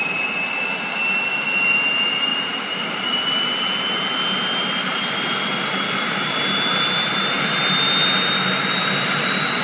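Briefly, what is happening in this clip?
Small turbine helicopter running on the ground as its engine spools up.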